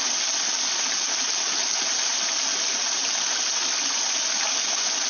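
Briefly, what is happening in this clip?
Small waterfall pouring off a rock overhang in thin streams and drops, splashing steadily into a shallow puddle and onto wet ground close by: an even, bright hiss of splashing water that does not change.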